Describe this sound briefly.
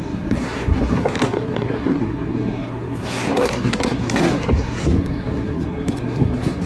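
Handling noise from sneakers being picked up and set down on a wooden table: scattered knocks, taps and short rustles of packing paper.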